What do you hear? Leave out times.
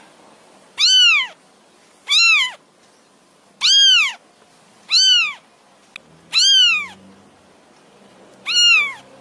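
A kitten mewing over and over, calling for its mother.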